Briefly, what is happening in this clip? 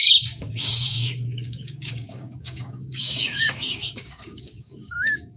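Asian pied starling (jalak suren) calling.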